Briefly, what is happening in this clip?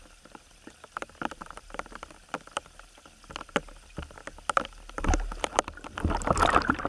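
Water sloshing around a submerged camera, with many sharp clicks and knocks.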